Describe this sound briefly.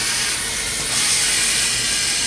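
Small LEGO Mindstorms robot's electric motors and gears whirring steadily as it drives.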